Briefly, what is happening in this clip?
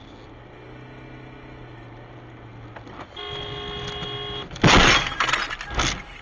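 Car interior noise.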